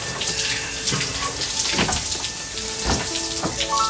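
Shower water running and splashing on a person and the floor of a shower stall.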